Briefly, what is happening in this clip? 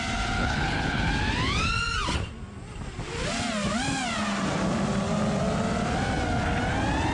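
FPV freestyle quadcopter's brushless motors whining, the pitch swooping up and down with the throttle.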